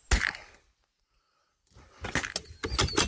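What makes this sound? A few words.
rifle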